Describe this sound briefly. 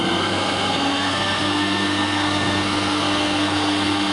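CNC router spindle motor spinning up.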